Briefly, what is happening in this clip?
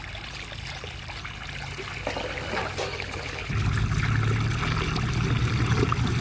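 Water pouring from a pipe into a large steel pot of mangoes and splashing as the fruit is washed by hand.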